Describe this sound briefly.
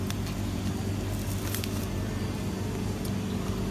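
Steady low electrical hum of a small grocery shop's room tone, with a few light clicks scattered through it.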